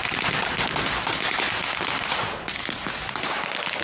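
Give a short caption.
Rifles firing blank rounds in a re-enacted firefight, many sharp cracks overlapping.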